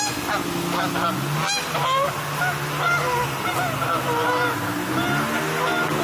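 Many short, irregular honking calls over a low, steady engine hum.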